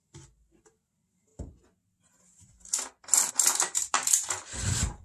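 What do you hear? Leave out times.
Clinks, knocks and clatter of a cordless chainsaw's bar, chain and plastic side cover being handled and fitted onto the saw on a wooden workbench.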